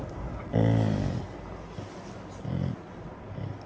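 A dog making two short, low vocalizations. The first comes about a second in and lasts about half a second; the second is briefer and comes past the halfway point.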